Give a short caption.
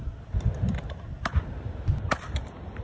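Low, irregular rumbling buffeting on the microphone.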